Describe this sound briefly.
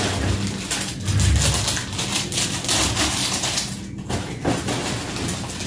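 Rustling and light knocks of snack boxes and bags being handled and set on a shelf, irregular throughout.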